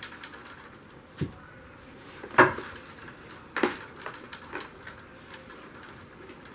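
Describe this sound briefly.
Power cord being wrapped around the cord hooks on the plastic handle of a Bissell ProHeat 2X Revolution carpet cleaner: irregular clicks and knocks of the cord and plug against the plastic.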